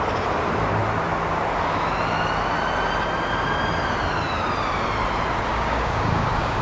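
Network Rail multi-purpose vehicle (MPV) rolling slowly on curved track, its diesel engine running low under a high metal-on-metal squeal from the running gear. The squeal rises and falls in pitch over a few seconds, fades, then starts again near the end.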